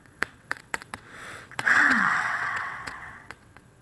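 A few light clicks of tarot cards being handled, then, about two seconds in, a woman's long breathy sigh with a short falling voiced sound at its start.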